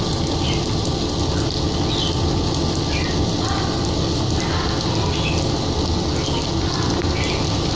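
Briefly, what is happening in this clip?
Pot of pork in black sweet rice vinegar sauce simmering: a steady low hiss with scattered small bubbling pops and crackles.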